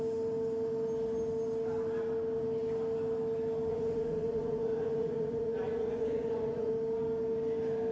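Hydraulic pump of a concrete testing machine running as it loads a concrete beam in a flexural test: a steady, unbroken whine of one pitch with fainter overtones.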